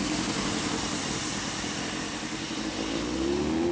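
Vehicle engine running with a rushing noise, holding a steady note, then rising in pitch over the last second as it revs up.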